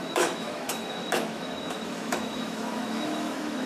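Steel spatula clinking and scraping against a steel pan while stirring banana slices in simmering sugar syrup. There are about five sharp clinks in the first two and a half seconds over a steady hiss.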